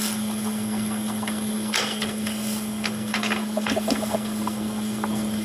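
A steady low mechanical hum runs underneath. About two seconds in there is a sharp click from the coop's wooden screen door latch as it is opened, then a brief flurry of short clucks from the chickens inside.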